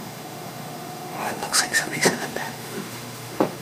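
A person whispering briefly about halfway through, in otherwise near silence, followed by a soft click near the end.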